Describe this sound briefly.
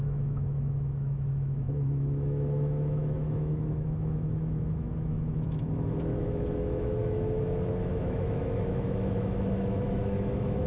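Renault Mégane RS turbocharged four-cylinder engine through an Akrapovič exhaust, under way.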